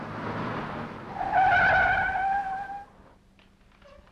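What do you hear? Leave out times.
A car comes in fast, its engine and tyre noise starting suddenly.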